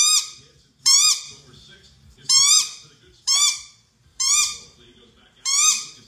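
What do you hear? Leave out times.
A rubber squeaky ball squeaked over and over by a large dog chewing on it, about thirteen high-pitched squeaks. They start with a quick pair.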